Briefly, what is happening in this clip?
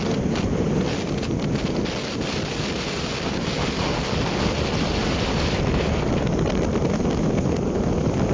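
Steady wind rush on the microphone and road rumble from a vehicle travelling at speed along a highway.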